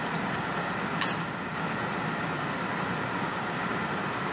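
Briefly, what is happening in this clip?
Three shots from a .177 air rifle firing domed pellets through a chronograph.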